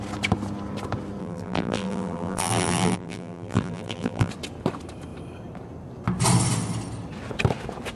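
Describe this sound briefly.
A basketball being dribbled on a hard outdoor court.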